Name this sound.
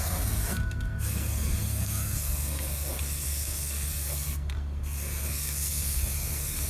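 spray can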